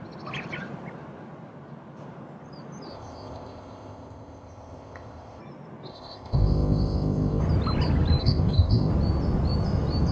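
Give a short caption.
Male tufted ducks giving their courtship calls.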